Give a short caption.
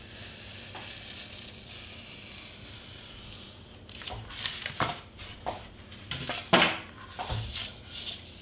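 Craft knife slicing through foam board on a cutting mat.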